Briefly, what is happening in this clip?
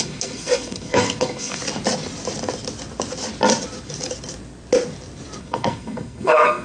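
Duct tape being pulled, torn and pressed onto a plastic jug: a few short ripping sounds.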